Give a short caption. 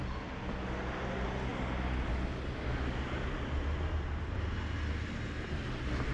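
Road traffic on a town street.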